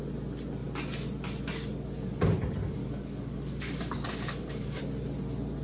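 Seasoning shaken from a shaker bottle into a pot of sauce: a few short rattling shakes in small groups. A single dull knock just before the middle is the loudest sound.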